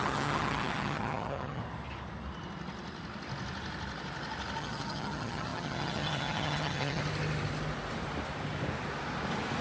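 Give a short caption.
Highway traffic going by close at hand: buses, vans and trucks pass one after another, the engine and tyre noise swelling and fading with each pass.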